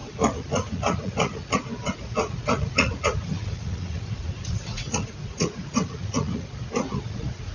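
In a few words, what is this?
scissors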